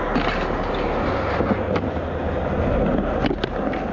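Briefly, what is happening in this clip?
Skateboard wheels rolling over a concrete skatepark surface in a steady rumble, with a few sharp clacks of the board against the ground as the skater flips it.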